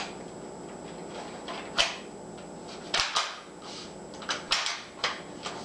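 SPAS-12 shotgun's fore-end being worked as its mode button is pushed in to switch from semi-automatic to pump action: a series of sharp metallic clicks and clacks, the loudest about two seconds in and several close together about four and a half seconds in.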